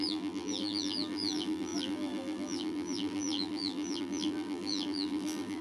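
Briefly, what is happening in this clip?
Baby chicks peeping.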